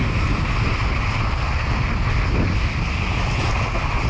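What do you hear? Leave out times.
Wind buffeting a GoPro's microphone on a fast downhill mountain-bike run, with the tyres rolling over slushy snow and dry grass in a steady rushing noise.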